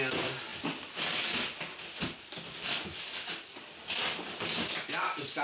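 Plastic bags and bubble-wrap packaging being handled and pulled out of a cardboard box: irregular short rustles and crinkles.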